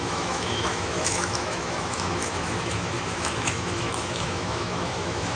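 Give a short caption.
Clear packing tape crackling as it is peeled off a cardboard shipping box, with the cardboard flaps rustling as they are handled, in scattered short crackles and clicks. A steady low hum runs underneath.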